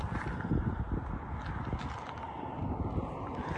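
Wind rumbling on the microphone at an open mountain overlook, with a few faint knocks.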